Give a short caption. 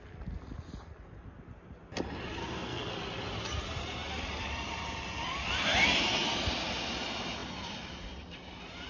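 Traxxas TRX-4 Defender RC crawler driving on asphalt: the whine of its electric motor and gears rises and falls in pitch with the throttle over the rumble of its tyres.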